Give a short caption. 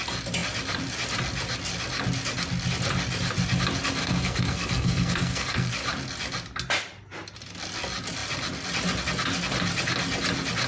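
Homemade magnet-assisted bicycle engine rig running: its weight-plate flywheel, chain sprocket and magnet linkage give a dense metallic clatter.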